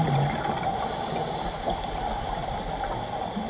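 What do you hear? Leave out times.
Muffled underwater rushing heard through a camera's waterproof housing, steady throughout.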